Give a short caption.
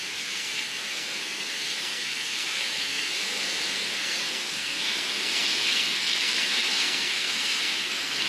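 Heavy rain and wind of a downburst thunderstorm as a steady hiss, heard from behind window glass.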